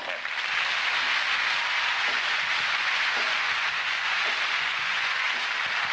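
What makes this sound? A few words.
audience applause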